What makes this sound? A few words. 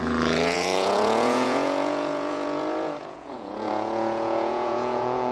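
car exhaust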